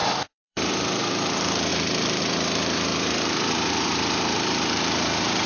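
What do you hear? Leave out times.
Honda GX160 single-cylinder engine running a Rolair air compressor pump steadily.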